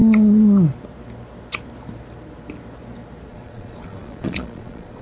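A woman's closed-mouth hum, 'mmm', held steady for about a second and dropping in pitch as it ends, while she eats ponkan mandarin segments. After it, a few faint mouth clicks and smacks from chewing the fruit.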